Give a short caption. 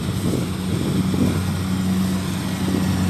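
Kubota DC-70 combine harvester's diesel engine running under load as the tracked machine works through sticky paddy mud.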